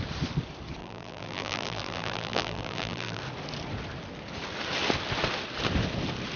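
Wind buffeting the microphone while a black plastic garbage bag flaps and rustles in it, with irregular crackling rustles over a steady rush of wind.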